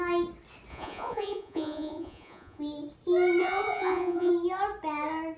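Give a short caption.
A young girl singing on her own, unaccompanied, in phrases of drawn-out, wavering notes.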